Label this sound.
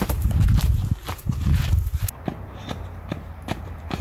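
footsteps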